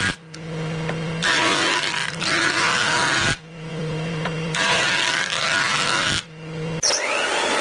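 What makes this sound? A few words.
planer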